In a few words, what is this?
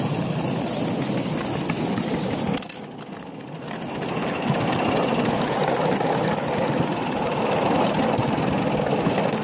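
steam locomotive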